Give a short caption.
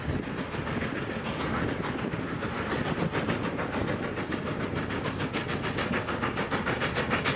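Norfolk & Western 611, a J-class 4-8-4 steam locomotive, passing close with a passenger train.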